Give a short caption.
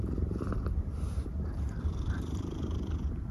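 Domestic cat purring, a steady, fast-fluttering rumble that goes on without a break.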